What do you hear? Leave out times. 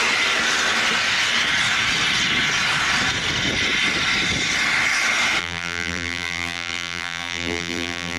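BR Standard Class 8 Pacific steam locomotive 71000 Duke of Gloucester standing with steam up, letting off steam in a loud, steady hiss.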